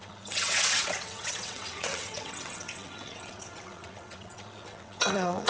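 Soaked basmati rice and its water poured through a metal sieve into a stainless steel sink as the rice is drained. There is a loud rush of water about half a second in, then a quieter, steady draining.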